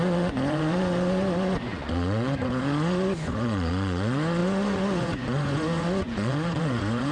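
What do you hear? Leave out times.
Rock bouncer buggy's engine revving hard under load.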